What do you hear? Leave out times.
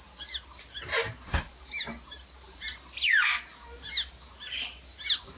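Black-hooded oriole nestlings begging.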